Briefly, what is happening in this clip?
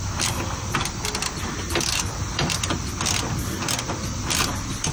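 Hand tools working on metal truck parts.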